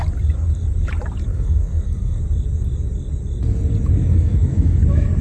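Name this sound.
fishing line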